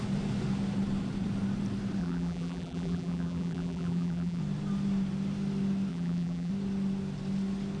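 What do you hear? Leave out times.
Bank of outboard engines on a Midnight Express center-console powerboat running at speed, a steady drone in a few close pitches, mixed with the rush of its hull and spray.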